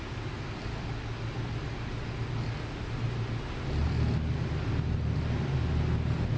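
Twin Yanmar diesel engines of a power catamaran running at low speed, a steady low hum. About three and a half seconds in it swells louder and deeper as the engine control lever is worked, then eases back near the end.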